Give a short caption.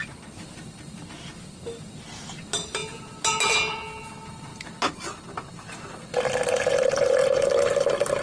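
A few metallic clinks of a spoon against a small tin and mug.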